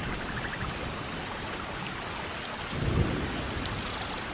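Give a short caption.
Waterfall rushing: a steady hiss of falling water.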